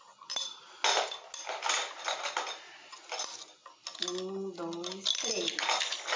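Small toy blocks clicking and clattering as they are picked up and set down on a stone countertop, in quick irregular knocks. About halfway through, a short hummed voice sound rises over the clatter.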